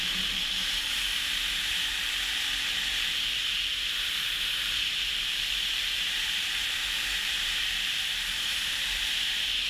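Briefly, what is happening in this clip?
Quad ATV engine running at a steady cruising speed, mostly buried under loud, steady wind rush and rumble on the microphone, its pitch shifting slightly now and then.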